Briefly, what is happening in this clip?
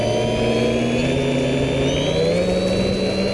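DJI F550 hexacopter's six brushless motors and propellers whining.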